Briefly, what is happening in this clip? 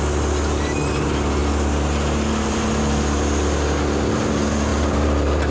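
Mini excavator's diesel engine running steadily under load.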